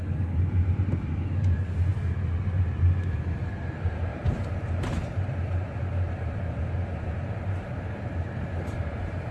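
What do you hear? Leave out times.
Low, steady rumble of a car's engine and road noise heard from inside the cab while driving.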